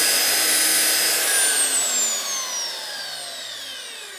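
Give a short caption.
Makita 9403 4x24-inch belt sander running under load, sanding an OSB sheet with an 80-grit belt: a loud, steady motor whine.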